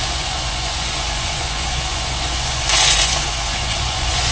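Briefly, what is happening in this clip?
Banana slices sizzling in oil in a nonstick frying pan.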